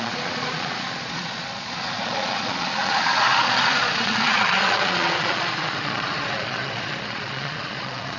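Small electric model train running along its track, a motor whine with rattling wheel noise that swells as it passes close, loudest about three to four seconds in, then fades.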